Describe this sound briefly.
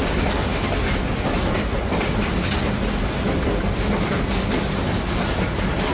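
Open-air railroad excursion car rolling along the track: a steady low rumble of the wheels with a running clickety-clack of the wheels over the rail.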